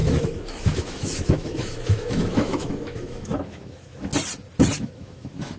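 Knocks and handling thumps as a violin case is handled, then two sharp clicks about half a second apart in the second half as its latches are snapped open and the lid is lifted.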